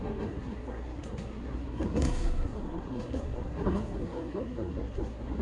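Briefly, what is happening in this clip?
Resort Shirakami rapid train running along the track with a steady low rumble and the wheels clicking over rail joints.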